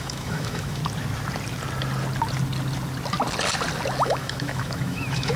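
Lake water sloshing and splashing around a floating carp sling as it is worked in the shallows and a linear mirror carp is released from it. The water noise is soft and irregular, with a sharper splash about three seconds in and another near the end.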